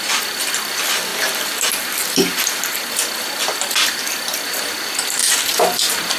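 A small child eating bread, heard as faint mouth smacks and a few scattered small clicks; the sharpest click comes about four seconds in.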